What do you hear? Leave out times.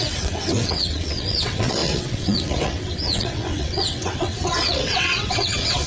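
Chicks peeping in a steady stream of short, high, falling chirps, with a few sharp knocks in between.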